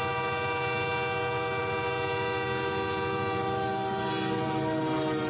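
Train horn sounding one long, steady blast over the low rumble of the train running, cut off abruptly near the end.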